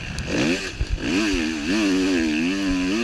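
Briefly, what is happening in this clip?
KTM motocross bike engine, heard from on the bike, revving up and dropping off again and again as it accelerates, shifts and backs off around the track.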